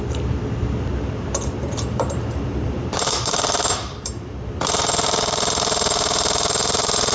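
Pneumatic air hammer with a guide driver pressing new valve guides into an aluminum Subaru WRX cylinder head: a short burst of rapid hammering about three seconds in, then a long steady burst from about four and a half seconds in. Before that, a few light metal clicks from handling the tooling.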